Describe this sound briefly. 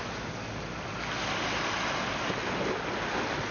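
Sea surf washing in, a steady rushing that eases and swells again, with wind on the microphone.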